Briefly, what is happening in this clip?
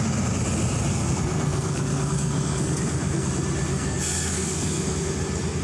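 ZCU-30 diesel-electric locomotive passing close with its engine running loud.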